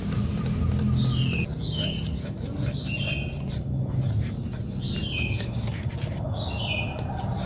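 A small bird chirping, short falling notes repeated about once a second, over faint light clicks of a wire whisk against a glass bowl.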